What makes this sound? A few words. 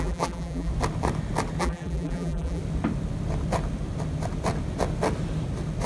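felting needle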